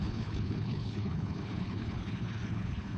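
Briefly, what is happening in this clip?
Steady mechanical motor hum with propeller-like tones.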